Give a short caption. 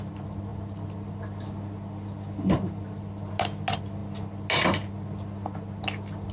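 Raw eggs being cracked one after another into a bowl: scattered sharp taps and shell cracks as each egg is knocked and broken open. A steady low hum runs underneath.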